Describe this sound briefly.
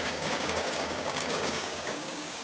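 Motorized Lego-brick model of the RRX Rhein-Ruhr-Express train running on plastic Lego track: a continuous rattle of motor and wheels, with a few sharp clicks. The sound changes abruptly several times between edited takes.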